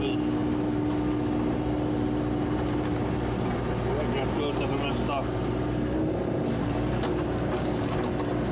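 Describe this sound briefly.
Hitachi excavator's engine running steadily, heard from inside the cab while the arm and bucket dig soil.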